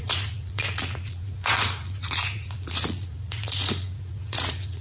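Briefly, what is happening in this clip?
Sticky slime and soft clay squeezed, stretched and pulled apart by hand, giving irregular wet clicks and crackles with scattered louder snaps. A steady low hum runs underneath.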